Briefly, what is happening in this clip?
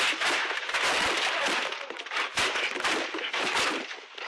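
Rally car crashing off the road into bushes and trees, heard from inside the cabin.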